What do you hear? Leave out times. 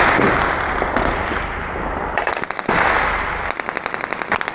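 Heavy automatic gunfire in rapid bursts mixed with single shots, sounding across an armed tribal clash, with short lulls between volleys.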